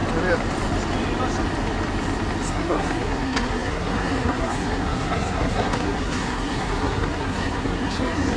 Marocco, Essaouira, port, fishermen, boat